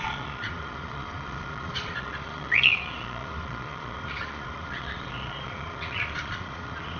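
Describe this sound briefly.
Red-whiskered bulbuls giving short, scattered chirps and chattering calls, some singly and some in quick clusters, with a few soft clicks between them.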